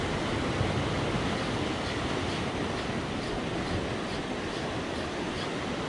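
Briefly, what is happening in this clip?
Ocean surf washing and breaking over a rocky shore: a steady rush of seawater.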